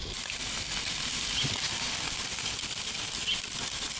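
Freshwater eel fillets sizzling on a wire grill over hot charcoal: a steady hiss with a few sharp crackles as the fish cooks.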